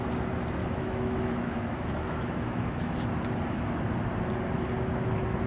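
Steady urban background rumble with a faint, steady hum running through it and a few faint ticks.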